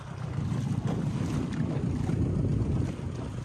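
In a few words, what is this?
wind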